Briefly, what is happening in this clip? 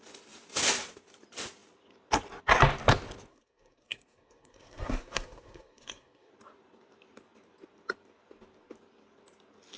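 Close-up mouth sounds of a person eating soft durian flesh: wet chewing and smacking in scattered bursts.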